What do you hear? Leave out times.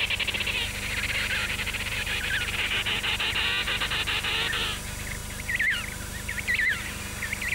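Emperor penguins calling: fast-pulsed, trumpeting calls as a reunited pair call to each other to recognise their mate.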